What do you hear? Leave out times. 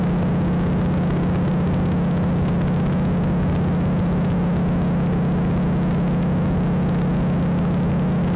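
De Havilland Beaver floatplane's nine-cylinder Pratt & Whitney R-985 radial engine and propeller droning steadily in cruise flight, heard inside the cabin: a strong, steady low hum under a constant rush of wind and engine noise.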